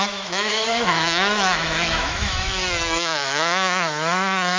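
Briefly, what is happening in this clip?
Small motorcycle engines revving hard, a high buzz whose pitch keeps rising and falling as the throttle is opened and shut.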